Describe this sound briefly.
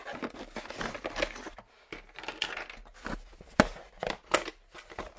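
Cardboard toy box being torn open and its packaging rustled and crumpled, mixed with sharp clicks and knocks of plastic toy parts being handled.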